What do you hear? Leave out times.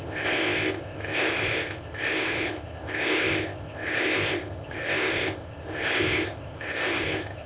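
Hotpoint HF8B593 washing machine drum turning slowly with a small load of cottons tumbling inside.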